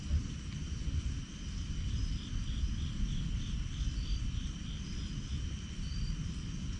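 Evening insect chorus of steady high trills and a short chirp repeated about every second, with a run of quick pulsing calls in the middle. Low, uneven noise runs underneath.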